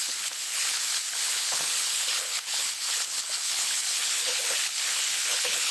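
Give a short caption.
Bacon sizzling in a pan.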